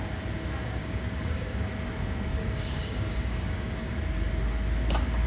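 Steady low background rumble with a faint constant tone over it, and a light click about five seconds in.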